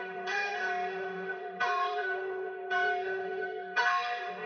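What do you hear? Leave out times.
Church bells ringing a death knell (glas): the large bell swinging with its clapper striking, while two smaller bells are struck alternately.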